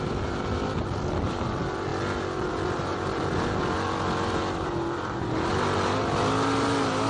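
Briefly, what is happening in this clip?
Open-wheel dirt-track race car's engine at racing speed, heard on board.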